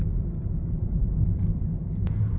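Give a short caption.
Car driving, heard from inside the cabin.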